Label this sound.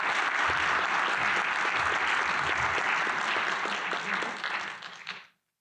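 applause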